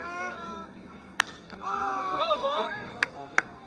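A baseball bat hits a pitched ball once with a sharp crack about one and a half seconds in. Shouting voices follow, then a few short sharp knocks near the end.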